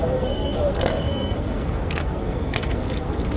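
Camera shutters clicking several times, in small clusters, over a low murmur of voices and steady outdoor background noise.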